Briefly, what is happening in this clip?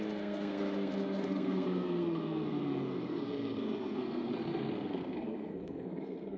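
Simulated tractor diesel engine sound played through the speaker of a Sense Innovations ESS One sound unit on an RC model John Deere 9560RT, its pitch dipping and rising with the throttle.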